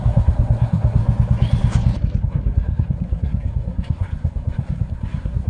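A small engine idling close by with a steady low putter of about ten beats a second. It gets a little quieter about one and a half seconds in.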